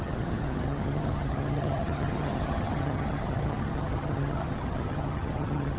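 Steady low outdoor background rumble, with a faint hum that swells and fades about two seconds in.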